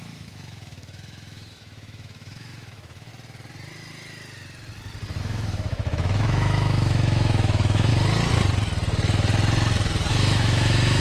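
Motorcycle engine running as the bike pulls away and rides along. Quieter at first, it grows much louder about five and a half seconds in and then runs steadily.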